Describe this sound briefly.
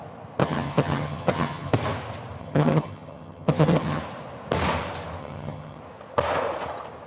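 Daytime fireworks.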